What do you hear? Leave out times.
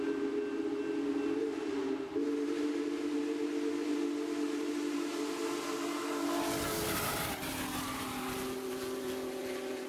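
Union Pacific Big Boy 4014's steam chime whistle blowing a series of long blasts as the locomotive approaches.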